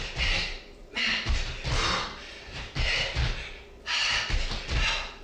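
A woman's hard, rhythmic exhales while doing dumbbell press jacks, about one a second, with dull thuds of her feet landing on a wooden floor.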